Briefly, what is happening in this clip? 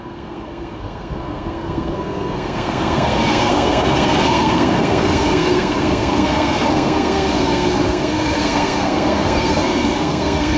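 A Class 390 Pendolino electric train passing along the platform, swelling up.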